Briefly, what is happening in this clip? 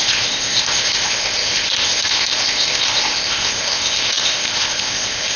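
Lego Technic Great Ball Contraption running: small electric motors and plastic gears whir steadily while small plastic balls roll and clatter through the modules, with frequent sharp, irregular clicks as the balls drop and knock together.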